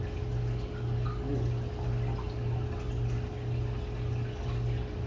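A steady low hum that dips briefly about once a second, with a faint steady higher tone above it and a few faint ticks.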